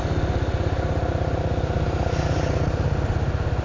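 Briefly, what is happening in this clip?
Small motorcycle engine running steadily, with a fast, even firing pulse.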